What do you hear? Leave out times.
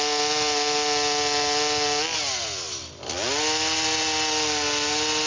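Stihl MS 170 two-stroke chainsaw revved to full speed cutting oak limbs.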